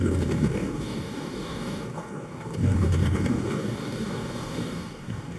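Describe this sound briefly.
Scuba diver breathing through a regulator underwater.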